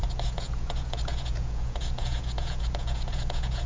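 Pen writing on lined paper: many short, quick scratching strokes as words are written out, over a steady low hum.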